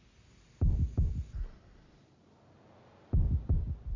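Deep, dull thuds in two runs of three, the thuds about 0.4 s apart and the second run starting about two and a half seconds after the first.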